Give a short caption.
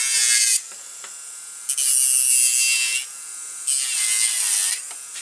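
Electric nail drill (e-file) running with a steady whine while its bit grinds against the nail in repeated passes.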